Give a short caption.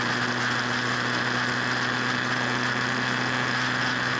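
Motorcycle engine running at a steady highway cruise, a constant engine hum mixed with wind and road noise.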